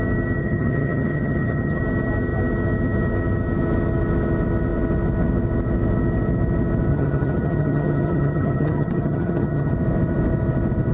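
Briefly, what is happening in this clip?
Helicopter engine, rotor and gearbox noise heard from inside the cabin in flight.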